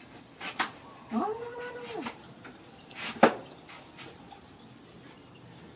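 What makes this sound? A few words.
monkey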